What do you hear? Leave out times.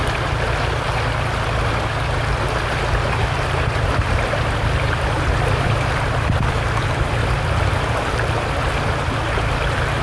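Shallow creek water running over a gravel riffle.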